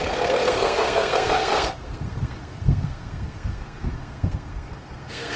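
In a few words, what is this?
power tool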